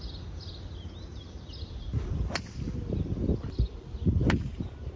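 Sharp clicks of a golf iron striking the ball, twice, about two seconds apart, over a low rumble of wind on the microphone.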